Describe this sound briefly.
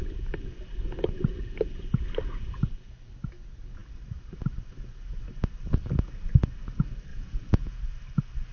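Underwater sound heard through an action-camera housing.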